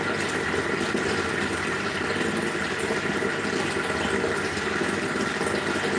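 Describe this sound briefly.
Aquarium aeration bubbling steadily: a constant rush of air bubbles streaming up through the tank water, over a steady hum, with a few brief ticks.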